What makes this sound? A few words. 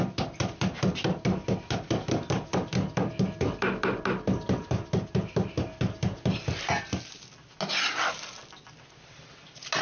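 knife chopping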